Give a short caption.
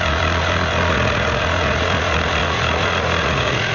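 Electric jigsaw sawing through a wooden 2x4.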